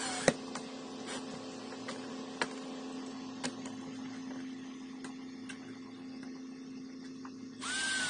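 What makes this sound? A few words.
cordless drill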